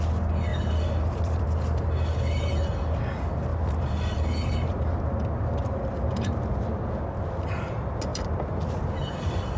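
Hand tools at work on a trailer wheel hub as the spindle nut is tightened down to seat the wheel bearings: short rasping sounds and several sharp clicks, two close together about seven and a half seconds in, over a steady low hum.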